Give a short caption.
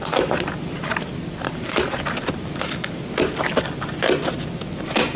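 Left-cut aviation snips cutting through a vacuum bag in which the epoxy resin has hardened, trimming around a fiberglass frisbee.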